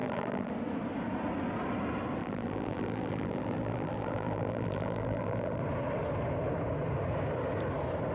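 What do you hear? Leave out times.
BAE Hawk T1 jets of the Red Arrows flying overhead as a formation, their engines making a loud, steady jet noise whose pitch shifts slowly as the aircraft pass.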